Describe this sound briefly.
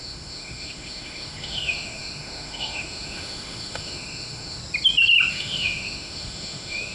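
Forest evening chorus.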